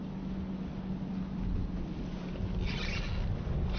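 Wind on the microphone and lapping water around a small boat, over a steady low hum. Near the end, two short, harsh bursts from the spinning reel as a fish strikes the lure and the rod is swept up in a hookset.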